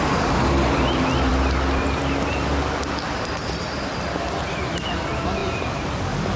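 Outdoor background noise: a steady low rumble like distant traffic, swelling for a couple of seconds about half a second in, with a few short high chirps like birds.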